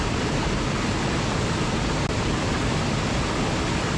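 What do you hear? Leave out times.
Steady rushing of a waterfall.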